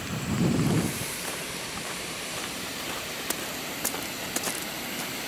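Wind buffeting the microphone in a low rumbling gust about half a second in, then a steady hiss of wind and rain, with a few sharp ticks in the middle.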